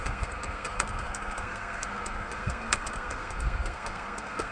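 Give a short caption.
Typing on a computer keyboard: irregular runs of key clicks and key-bottoming thuds.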